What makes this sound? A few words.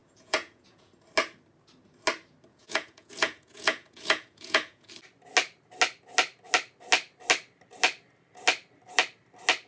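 knife chopping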